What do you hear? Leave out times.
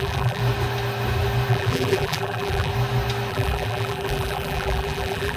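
Creality Ender 3 S1 Pro 3D printer working as a pen plotter: a steady hum from its fans, with its stepper motors whirring briefly now and then as the marker head moves, and a few faint ticks.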